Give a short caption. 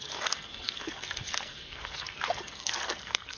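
Hands splashing and groping through shallow muddy water over a field's mud bottom: irregular small splashes and sloshes.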